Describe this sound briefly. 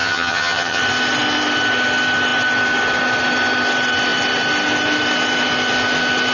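4-axis stone CNC router running: a steady high-pitched spindle whine over a constant rushing noise, with the whine dipping briefly a few times.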